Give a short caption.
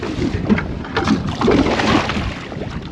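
Water slapping and sloshing against the hull of a small fishing boat sitting on choppy water, with irregular knocks and clicks from gear and fish being handled on deck.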